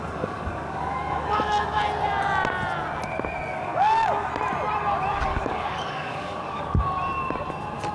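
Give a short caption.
Voices shouting and whooping in short bursts.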